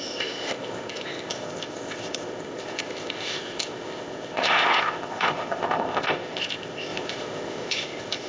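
Small metallic clinks and clicks, with a brief louder rattle about four and a half seconds in and a few sharp ticks after it, over a steady low hum.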